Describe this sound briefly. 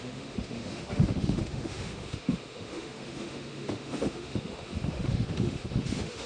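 Helmet packaging being handled in a cardboard box: plastic bag and bubble wrap rustling and crinkling, with uneven bumps against the box.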